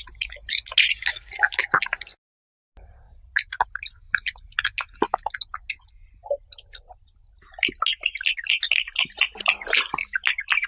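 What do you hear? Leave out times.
A cat chewing raw beef close to the microphone: quick, wet, clicking bites and smacks.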